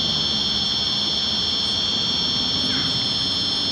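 Steady, high-pitched electric whine from a homemade 1:12 scale RC excavator's motor drives as its boom and arm move, over a constant low noise. A short chirp is heard about three seconds in.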